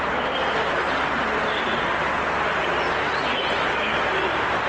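Birds chirping, with cooing that fits pigeons, over a steady outdoor rumble. The approaching locomotive does not stand out; it is still far off.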